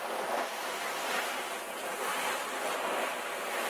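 Sea water rushing and splashing alongside a boat's hull, a steady hiss that swells and eases a little.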